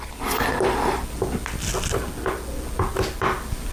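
A handful of sharp little clicks and taps, spaced irregularly, as a screwdriver pushes small nuts into their slots in the plastic housing of a Bondtech LGX Lite extruder.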